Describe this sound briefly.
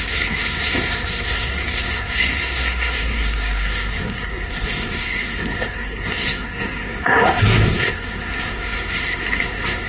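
Cloth rag rubbing oil finish over a wooden cutting board, a steady soft hiss. A few knocks break in.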